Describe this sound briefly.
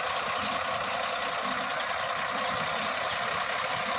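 The six-cylinder diesel engine of an Ashok Leyland 1618 tipper lorry, heavily loaded, running steadily at low revs as the truck creeps slowly along.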